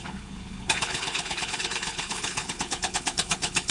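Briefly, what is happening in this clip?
A diesel engine running steadily.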